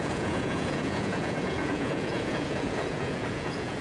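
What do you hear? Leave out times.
Freight cars of a long mixed freight train rolling past close by: a steady rumble and clatter of steel wheels on rail. It eases off and swells again a couple of times as different cars go by.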